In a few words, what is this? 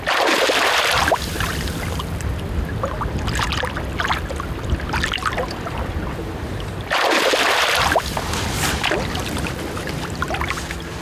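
fish splash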